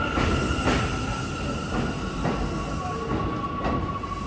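New York City subway train rolling past, its wheels squealing in a steady high tone that steps slightly lower about two seconds in, with several sharp clacks as the wheels cross rail joints.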